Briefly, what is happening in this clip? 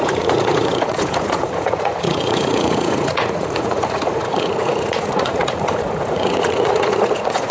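Crackling fire with frequent sharp pops.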